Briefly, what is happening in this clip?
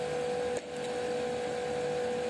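Air-cooled chiller with twin-screw R134a compressors running under load: a loud, steady machine drone with a strong constant whine.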